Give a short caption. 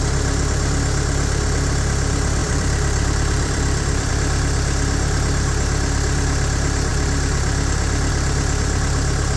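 Case 450 skid steer's four-cylinder diesel engine idling steadily, heard close up at the open engine compartment.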